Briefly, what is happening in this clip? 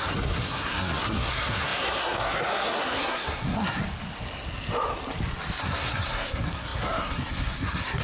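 Mountain bike ridden fast over a dirt trail, heard from a chest-mounted action camera: wind buffeting the microphone with knocks and rattles from the bike over the bumps.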